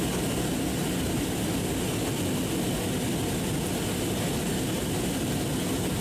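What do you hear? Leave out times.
Steady low cabin roar of an airliner in flight, jet engine and airflow noise heard from a window seat.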